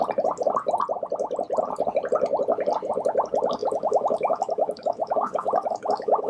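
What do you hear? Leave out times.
Bubbles blown through a straw into a glass bowl of water: a steady, fast, unbroken bubbling.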